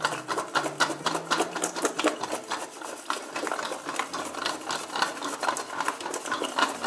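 Sliced raw potatoes with oil and spices rattling inside a lidded enamel pot shaken by hand: a fast, even rattle of several shakes a second as the slices knock against the pot and lid.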